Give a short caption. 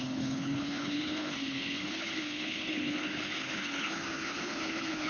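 John Deere 8330 pulling tractor making a pull under full load.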